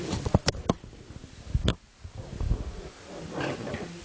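Handheld microphone being handled and switched on after being off: a quick run of sharp clicks and knocks in the first second, another knock about two seconds in, then low thumps and rubbing on the mic body.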